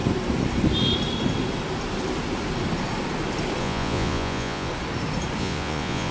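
Hong Kong double-decker tram running slowly along its street tracks, heard from the upper deck: a steady low rumble with wind. A brief high tone sounds about a second in.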